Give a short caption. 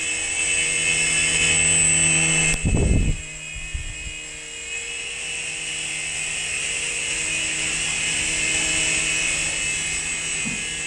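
Small indoor radio-controlled helicopter's electric motors and rotors whining steadily, the pitch holding while the level swells and eases, with a few sharp knocks.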